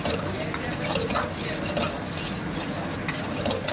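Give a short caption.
A metal ladle scraping and clinking irregularly against a wok during stir-frying, over the steady rush of a gas wok burner and a light sizzle.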